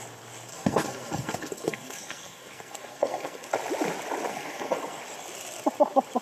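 Water gurgling and sloshing against an inflatable raft's tube, in short bubbling blips, with a sudden thump on the raft about half a second in.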